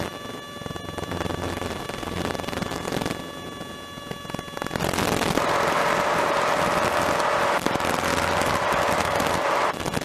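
Robin DR400 light aircraft's piston engine and propeller droning steadily in cruise, heard in the cockpit. About four and a half seconds in, a louder hiss with a steady tone comes in abruptly over the drone and cuts off just as abruptly about five seconds later.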